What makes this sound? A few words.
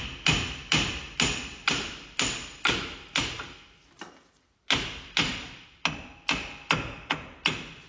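hammer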